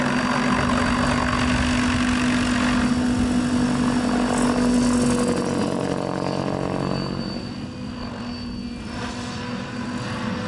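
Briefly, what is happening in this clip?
Diabolo 700 radio-controlled helicopter in flight, its rotor and drive whining and rising and falling in pitch as it swoops and passes overhead.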